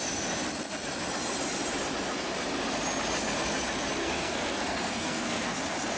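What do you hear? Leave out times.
Freight cars rolling past close by: a steady rumble of steel wheels on rail, with brief high-pitched wheel squeals here and there.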